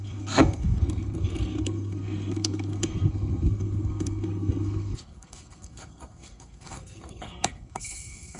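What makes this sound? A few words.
toothbrush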